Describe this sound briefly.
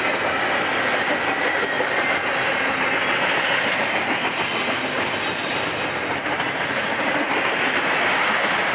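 Double-stack intermodal well cars rolling past at close range: a loud, steady rush of steel wheels on rail.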